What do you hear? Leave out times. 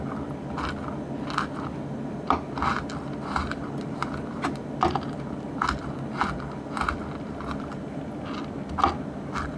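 Chef's knife chopping shelled pistachios on a bamboo cutting board.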